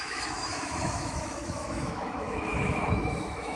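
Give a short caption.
Airbus A330-300 jet airliner on final approach with its landing gear down.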